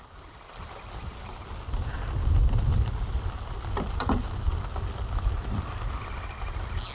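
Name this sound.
fishing reel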